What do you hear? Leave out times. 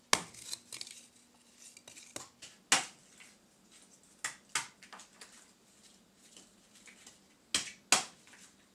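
Lumps of forge charcoal being chopped small with a short broad blade on a wooden block: irregular sharp, clinking cracks, sometimes single and sometimes several in quick succession.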